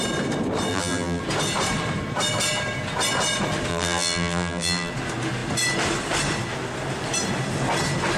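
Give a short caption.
1911 Huntington Standard streetcar No. 665 running along the track, heard from the operator's platform: wheels clicking and clacking over the rails over a continuous rumble and rattle of the car.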